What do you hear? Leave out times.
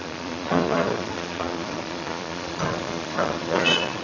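Heavy diesel construction machinery running steadily.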